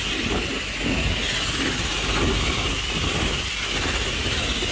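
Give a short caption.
High-pressure car-wash lance spraying foam and water onto a car's bodywork.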